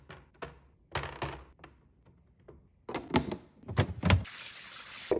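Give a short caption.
Produce being set into clear plastic fridge bins and the bins pushed onto fridge shelves, giving many separate plastic knocks and thunks, with spells of running tap water between them.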